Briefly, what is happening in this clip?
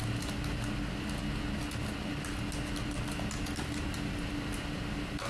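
Typing on a computer keyboard: a scatter of soft, irregular key clicks.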